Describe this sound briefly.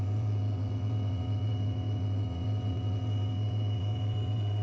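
Steady in-flight drone inside a jet airliner's cabin: engine and airflow noise with a strong low hum and a few faint steady whining tones above it, unchanging throughout.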